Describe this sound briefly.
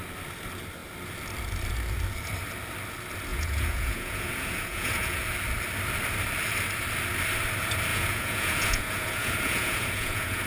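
Skis sliding and scraping on packed groomed snow, a steady hiss, with wind rumbling on the microphone; it grows louder as the skier picks up speed down the trail.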